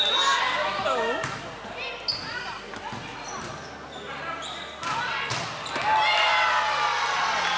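Live volleyball rally: several sharp hits of the ball among players' shouts and calls, ending about five and a half seconds in with a louder, held shout of celebration as the point is won.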